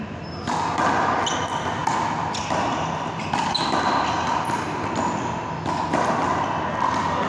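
A one-wall handball rally: the small rubber ball slapped by gloved hands and smacking the wall in a run of sharp knocks, with sneakers squeaking and scuffing on the court floor.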